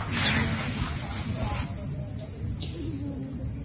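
Insect chorus in tropical forest: a steady, unbroken high-pitched drone.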